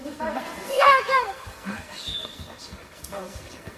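A voice, likely a child's, calls out loudly about a second in, the pitch falling away. A short, high, whistle-like tone follows about a second later.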